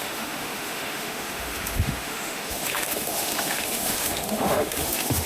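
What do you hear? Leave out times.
Bacon sizzling in a frying pan on a propane camp stove.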